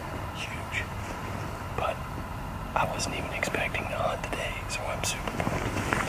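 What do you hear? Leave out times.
Soft whispering mixed with the swish and rustle of a camouflage hunting jacket being pulled on, in short scattered bursts.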